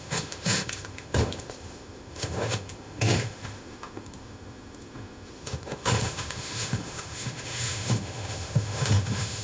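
Cardboard shipping case being handled and opened: a few sharp knocks and scrapes of cardboard, with faint rustling between.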